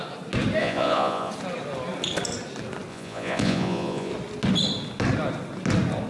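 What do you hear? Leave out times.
Basketball bouncing on a hardwood gym floor during play.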